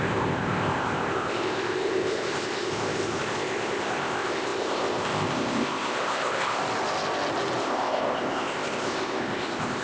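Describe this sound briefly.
A pack of factory stock race cars running at speed around an oval track. Their engines blend into a steady din, with pitch rising and falling as cars pass.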